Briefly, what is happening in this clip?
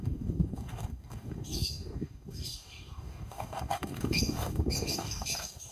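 Hands handling plastic bottle planters and potting soil while setting a petunia seedling: irregular crackling and rustling of thin plastic, with a low rumble underneath.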